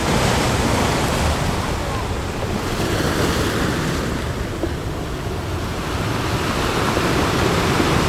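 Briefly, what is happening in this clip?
Small sea waves washing and splashing against the water's edge, with wind buffeting the microphone.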